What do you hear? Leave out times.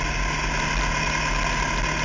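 Skip Barber open-wheel race car's engine heard onboard under hard driving.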